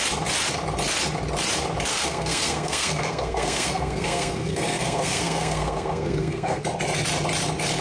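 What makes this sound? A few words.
scooter engine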